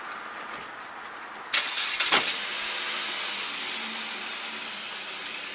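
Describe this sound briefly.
A gray sedan being got into: steady outdoor noise.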